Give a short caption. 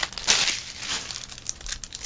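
Foil trading-card pack wrappers being torn open and crinkled.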